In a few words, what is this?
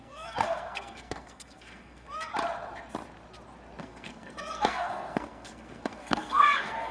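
tennis rally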